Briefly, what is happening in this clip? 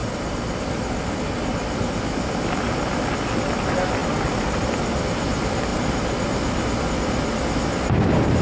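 Distant fireworks shells bursting over a steady background rumble.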